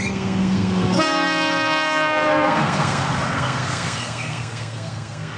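Semi-truck driving past with its diesel engine running, sounding its air horn in one blast of about a second and a half, starting about a second in. The engine noise cuts off suddenly near the end.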